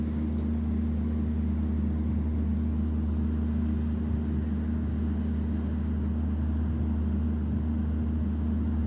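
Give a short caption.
A machine running steadily with a loud, unchanging low hum.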